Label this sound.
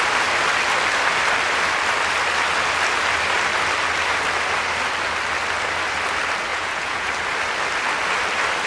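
applause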